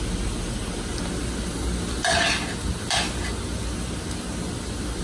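A serving utensil knocks twice against the dishes, about a second apart, as cooked food is scooped onto a plate. The first knock is the louder, over a faint steady background.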